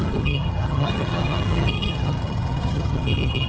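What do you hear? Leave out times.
Busy street-market ambience: many people talking, with car traffic and repeated short, high-pitched horn toots, some in quick runs of several beeps, under a steady low rumble.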